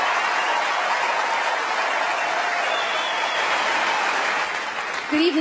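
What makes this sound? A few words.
applause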